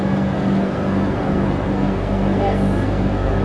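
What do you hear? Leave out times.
Diesel locomotive engine running with a steady low drone that holds even throughout.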